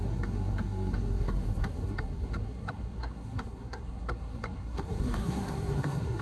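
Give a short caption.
Semi truck's diesel engine running, heard inside the cab.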